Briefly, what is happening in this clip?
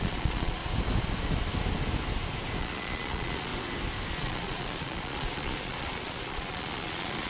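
Steady wind and riding noise from a Suzuki Gixxer 250 motorcycle on the move.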